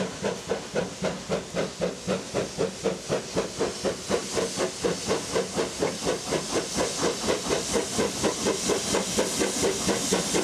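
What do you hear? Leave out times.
Industrial saddle-tank steam locomotive hauling a train of wagons.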